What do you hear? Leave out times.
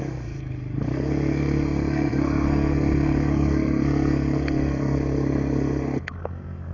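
Small youth ATV engine running steadily.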